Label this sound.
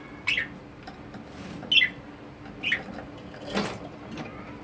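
budgerigar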